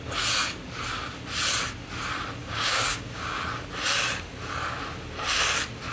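A paintbrush laying ink onto a swatch card in soft back-and-forth strokes: about five louder swishes roughly every second and a quarter, with fainter ones between.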